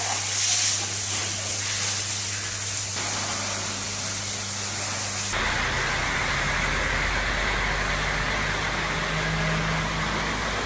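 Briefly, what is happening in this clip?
High-pressure water spray hitting a truck's bodywork and loader crane, over a steady hum from the pressure washer's pump.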